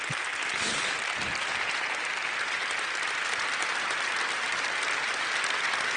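Audience applauding steadily, a sustained ovation at the end of a talk.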